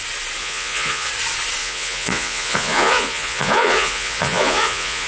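Minced meat, onion and freshly added diced tomatoes sizzling in a frying pan. From about one and a half seconds in, a wooden spoon scrapes tomato off a plastic cutting board into the pan with several sharp knocks and taps.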